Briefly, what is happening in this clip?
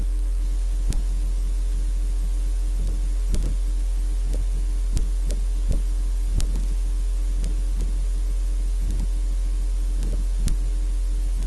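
Loud, steady low electrical hum, like mains hum on a tape transfer.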